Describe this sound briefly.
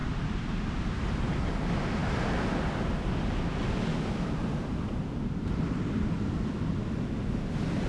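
Waves breaking on the shore of a rough sea, with wind buffeting the microphone.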